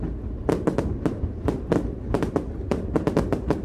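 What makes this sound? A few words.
fireworks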